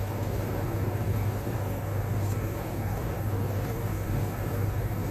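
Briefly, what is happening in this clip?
Steady roar with a low hum from a falafel kitchen's frying station, with hot oil sizzling in a deep wok as falafel fry.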